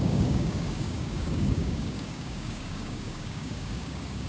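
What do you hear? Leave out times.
Heavy rain and strong storm wind making a steady rushing hiss.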